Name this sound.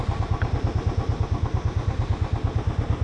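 motorcycle engine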